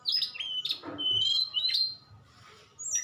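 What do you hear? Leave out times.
Caged songbirds, an SRDC flycatcher and a tledekan gunung, singing in a back-and-forth duel: quick varied chirps, trills and sliding whistles in rapid phrases with short pauses.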